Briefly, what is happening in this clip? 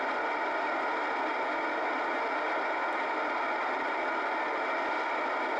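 Steady FM receiver hiss from a communications receiver tuned to the SO-50 satellite's 436.79 MHz downlink, squelch open, with no transmission coming through. The noise is even and unchanging throughout.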